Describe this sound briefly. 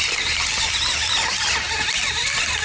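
Water lapping and splashing against a kayak hull, with scattered small clicks and creaks.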